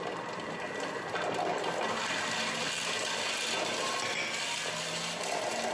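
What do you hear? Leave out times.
Thermomix food processor running, with a steady whirring and its bowl contents churning and rattling.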